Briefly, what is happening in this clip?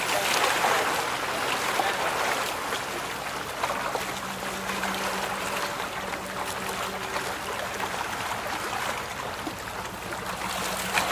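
Choppy river water washing and splashing around moving boats.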